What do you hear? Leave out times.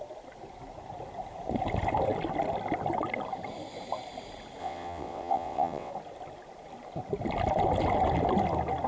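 Scuba diver breathing through a regulator underwater.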